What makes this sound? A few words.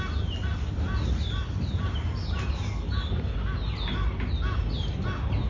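animal calls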